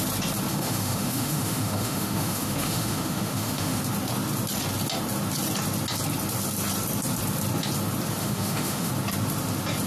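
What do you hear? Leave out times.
Food sizzling: a steady crackling hiss with a handful of sharp clicks scattered through it.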